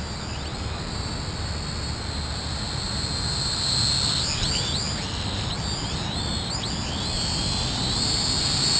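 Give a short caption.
Small quadcopter drone's motors whining in flight, the high pitch sliding up and down as it speeds up and turns.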